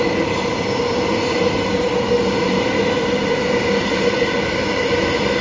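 Electric multiple-unit train passing through the platform at speed without stopping, an empty run to the depot. Steady rolling noise with a steady whine of several high tones.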